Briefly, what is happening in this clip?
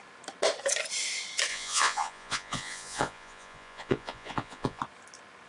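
Scattered clicks and taps of hard plastic as stamp ink pad cases are handled and opened and a clear acrylic stamp block is pressed onto an ink pad.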